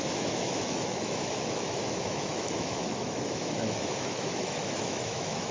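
Steady rushing of the Suru river, running fast and strong.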